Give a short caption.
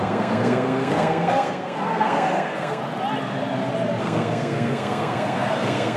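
Several banger racing cars running flat out together, their engines revving up and down over each other, with the odd bang of cars colliding.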